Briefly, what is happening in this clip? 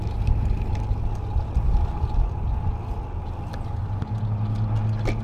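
2006 Cervelo Soloist Team road bike rolling on pavement, with a steady low rumble of tyre and wind noise and scattered small clicks and knocks from the bike over the road.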